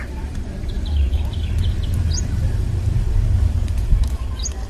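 A small bird chirping, a run of short chirps followed by two quick rising calls, over a steady low rumble.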